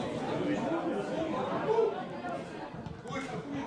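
Indistinct chatter of several spectators talking at once, with no single voice standing out.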